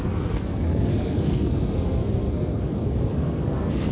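Cyclone-force wind blowing hard and steadily, buffeting the microphone with a deep rumble.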